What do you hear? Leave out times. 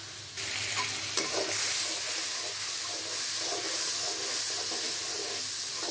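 A spice masala of onion, garlic, turmeric and chilli sizzling in oil in a metal pot while a metal spatula stirs and scrapes it, with a little water just added to fry the spices down.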